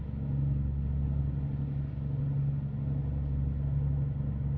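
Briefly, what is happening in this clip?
Low, steady engine drone of vessels coming into the harbour, a small launch and a cargo ship, growing gradually louder as they approach.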